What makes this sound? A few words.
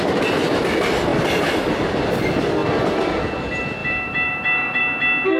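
train horn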